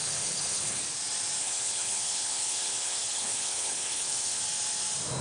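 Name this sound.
cutting torch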